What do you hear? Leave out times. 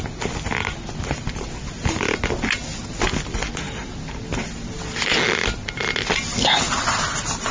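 Handling noise: scattered clicks, light knocks and rustling as objects are moved about close to the microphone.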